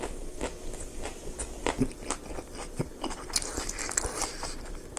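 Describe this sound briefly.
Close-miked chewing of a mouthful of lettuce wrap with spicy stir-fried pork and rice.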